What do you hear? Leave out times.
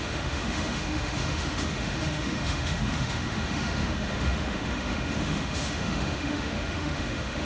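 BNSF freight train of autorack cars rolling past: a steady noise of steel wheels on the rails that holds evenly throughout.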